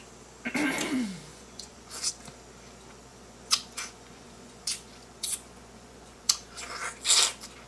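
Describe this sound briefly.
Close-up wet mouth sounds of a person eating grapefruit: sharp smacks and clicks as the juicy pulp is chewed and sucked.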